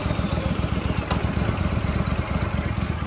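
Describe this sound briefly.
Walker mower's OHV gasoline engine running steadily with a fast, even firing beat. It is running on only the fuel left in the carburetor, with no fuel supply hooked up.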